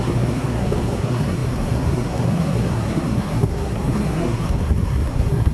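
A steady low rumble with a couple of faint bangs from a distant fireworks display, about halfway through and near the end.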